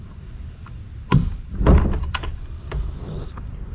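Plastic snap-on air cleaner cover being pressed onto a Ryobi gas string trimmer: one sharp plastic snap about a second in, then a duller knock and a few lighter clicks as it seats.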